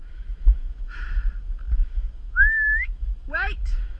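A single short whistled note that rises in pitch, about two-thirds of the way in, then a brief pitched call that sweeps up and back down near the end. Under both are breathy rushes about once a second and a low rumble of movement on the microphone.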